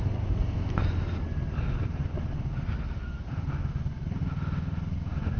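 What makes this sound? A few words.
motorcycle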